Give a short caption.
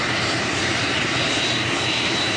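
Boeing 737-300's CFM56-3 turbofan engines running on the ground, a steady whine and rush.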